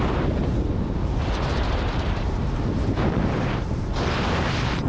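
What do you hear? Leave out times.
Heavy wind buffeting a camera microphone held out of a moving car on a monopod.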